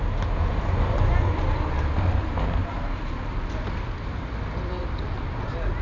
Standing on the corner of Queen Street and Albany Street
Devon, UK